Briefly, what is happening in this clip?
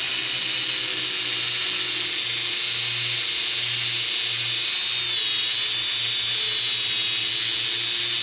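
Corded angle grinder with a thin cut-off disc running at speed and cutting through a metal support bar, throwing sparks.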